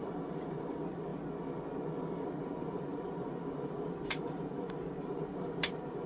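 Two sharp metal clinks about four and six seconds in, the second louder, from an iron hold-down bar set against the glowing steel bar on the anvil. Under them is a steady low rushing noise.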